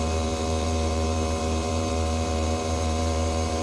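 Steady electrical hum from a homemade plastic cutter running: a low drone with a ladder of higher overtones, unchanging throughout.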